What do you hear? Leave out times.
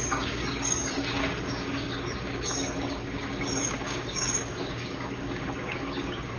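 Aquarium pump running with a steady hum, water bubbling and trickling in the tank.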